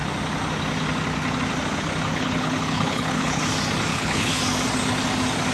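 A heavy engine running steadily: a low, even hum under a wash of noise.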